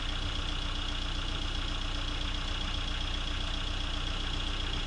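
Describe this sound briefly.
Motor boat's engine idling steadily. A few short knocks and clatters break in.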